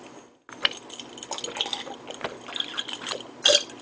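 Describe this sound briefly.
A person gulping a drink from a glass mug close to the microphone: a run of faint swallows and small wet liquid sounds.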